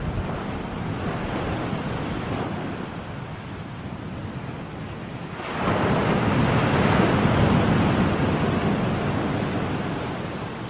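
A steady rushing noise from an ambient background track. It swells a little early on, then surges sharply about five and a half seconds in and slowly subsides over the next several seconds, like a wave washing in and drawing back.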